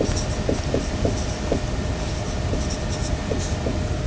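Whiteboard marker squeaking faintly on a whiteboard in a series of short strokes as a hand writes.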